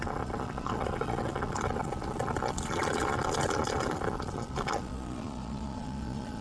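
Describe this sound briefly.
Stingless bee (kelulut) honey being sucked out of opened honey pots through a plastic suction tube: a crackling, gurgling slurp of honey and air.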